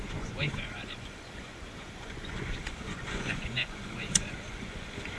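Wooden Scorpion sailing dinghy under way in light wind: water moving against the hull and wind on the microphone, with a single sharp click, such as a fitting or block knocking, about four seconds in.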